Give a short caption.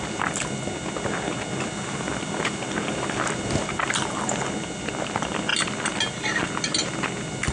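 Close-miked eating sounds: a metal fork clinking and scraping on a plate, with soft chewing and mouth clicks.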